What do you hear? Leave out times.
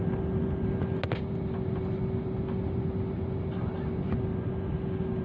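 Jet airliner cabin noise on final approach: the steady drone of the engines and airflow, with an unbroken hum-like tone through it. A few light clicks sound over the drone.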